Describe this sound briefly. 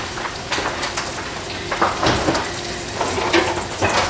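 Hot oil in a frying pan sizzling and crackling faintly and steadily.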